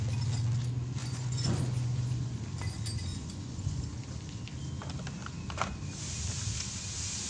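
Handling noise from unpacking a new chainsaw: plastic packaging rustling and small clicks and clinks of plastic and metal parts. A steady hiss starts near the end.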